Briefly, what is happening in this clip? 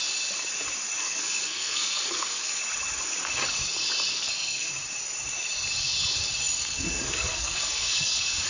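Rainforest insect chorus.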